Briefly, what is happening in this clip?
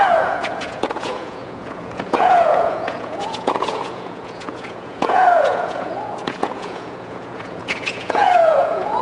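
Tennis rally.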